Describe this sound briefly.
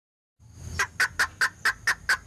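Jungle fowl hen calling the male, clear and loud.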